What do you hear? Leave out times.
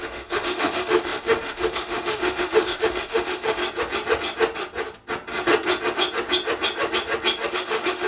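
Keyhole saw cutting through thin sheet steel in short, rapid strokes, sawing away the metal between drilled holes to join them into one opening.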